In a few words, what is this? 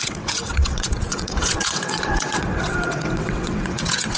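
candy wrapper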